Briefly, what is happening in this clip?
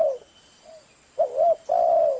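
Spotted dove cooing.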